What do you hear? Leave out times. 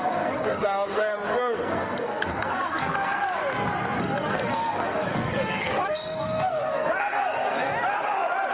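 Basketball being dribbled on a hardwood gym floor, with spectators shouting and talking throughout, echoing in the gym.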